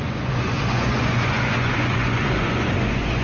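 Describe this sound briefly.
Road traffic on a busy highway: a steady low engine hum with the rushing noise of vehicles going by.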